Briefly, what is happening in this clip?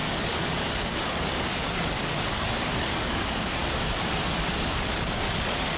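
Minoh Falls, a tall waterfall, pouring into its plunge pool: a steady, even rush of falling water.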